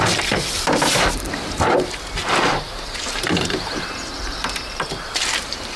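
Handling sounds: scattered rustles, light clicks and short scratching strokes as a pen writes in a paper notebook on a table, with a few louder rustles of clothing.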